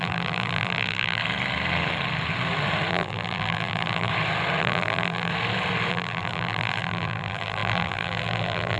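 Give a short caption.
Several demolition derby car engines running and revving at once, a continuous din with pitches that rise and fall as the cars drive and push against each other on dirt.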